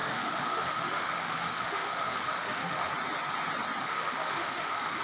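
Shallow stream rushing over rocks in small rapids: a steady, even rush of water.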